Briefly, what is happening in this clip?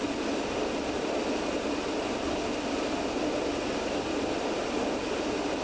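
Steady hum of a car idling at a standstill, heard from inside the cabin.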